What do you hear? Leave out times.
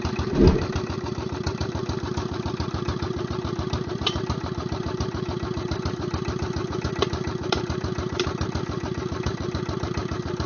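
Single-cylinder Petter diesel engine, 16 HP, running steadily with an even beat of firing strokes.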